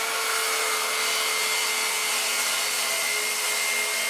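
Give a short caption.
Circular saw cutting through marine plywood, running steadily under load.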